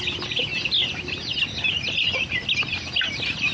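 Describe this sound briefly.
Many chicks peeping nonstop in quick, high cheeps, with hens clucking now and then.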